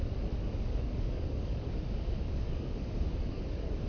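Steady rushing roar of the Breitach river's torrent echoing between the rock walls of the gorge, deep and rumbling with a hiss above it.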